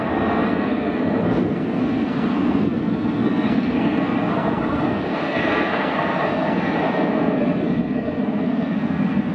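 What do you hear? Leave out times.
Twin jet engines of a Lion Air Boeing 737 running at takeoff power.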